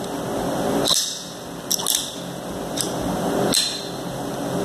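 SRM 255L folding knife with a G10 handle and ambi lock, its blade being worked open and shut by hand: a series of sharp metallic clicks as the blade snaps over and the lock engages, a loud one about a second in, a quick double click near two seconds, a faint one near three and another loud one near the end.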